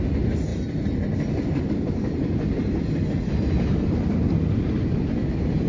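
Freight cars of a manifest freight train rolling past: a steady, loud rumble of steel wheels on the rails.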